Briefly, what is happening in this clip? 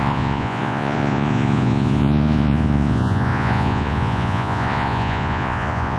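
Jet airliner engine noise with some wind.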